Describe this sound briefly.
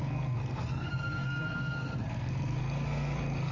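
Motorcycle tricycle's engine running steadily on the move, with road and wind noise.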